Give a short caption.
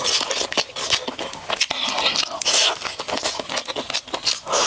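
Close-miked eating sounds: biting, chewing and sucking on a piece of chicken coated in red chili oil sauce, a dense run of wet clicks and crackles with no pause.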